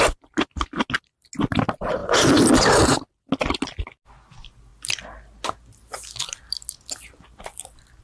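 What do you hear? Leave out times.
Close-miked ASMR eating sounds: chewing and crunching in the mouth.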